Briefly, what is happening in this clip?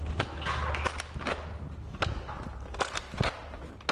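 Nerf foam-dart blasters being worked and fired: many sharp, irregular plastic clicks and knocks, with a few short rustling bursts.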